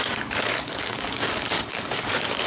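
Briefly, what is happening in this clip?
Clear plastic zip-top packaging bag crinkling and rustling in quick, irregular crackles as a small fabric bag is pulled out of it.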